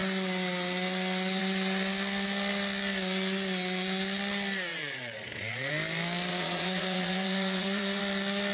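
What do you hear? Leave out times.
Two-stroke Stihl chainsaw running at full throttle, cutting into a broken tree limb.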